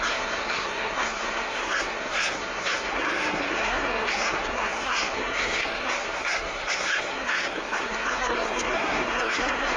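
Staffordshire bull terrier digging in sand: short, irregular scraping and snuffling sounds, a few each second, as she paws and noses into the hole.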